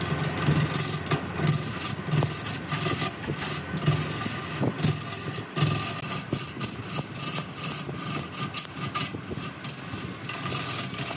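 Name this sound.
wood lathe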